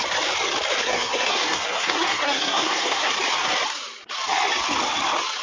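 Ryobi RY18CS20A battery-powered compact chainsaw cutting through wooden pallet boards: the steady rasp of the chain running through wood, briefly dropping out a little past the middle before the cut resumes.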